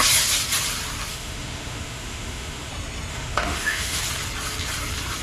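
Hot oil with turmeric sizzling in a cooking pot. It flares up sharply right at the start, dies back over about a second, then flares up again about three and a half seconds in and fades slowly.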